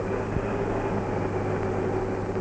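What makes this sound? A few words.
machine hum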